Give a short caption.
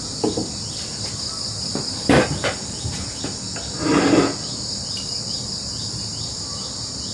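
Steady, shrill insect chorus, a high drone with a fast pulsing texture.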